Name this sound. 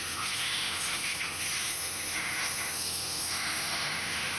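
compressed air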